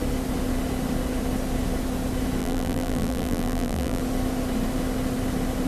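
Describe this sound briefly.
Steady low hum over an even hiss: unchanging room tone, with no distinct clicks from the hand work.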